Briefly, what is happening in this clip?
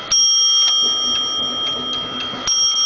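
Vintage Dutch wall clock striking its bell about a dozen times at uneven intervals, each stroke ringing on and fading. The strikes come as the clock's hands are turned by hand.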